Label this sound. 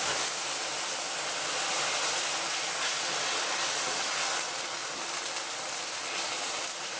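frying pan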